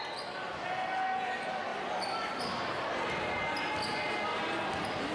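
Basketball game in a gym, with a crowd chattering, a basketball being dribbled on the hardwood court, and scattered short sneaker squeaks. The sound echoes around a large hall.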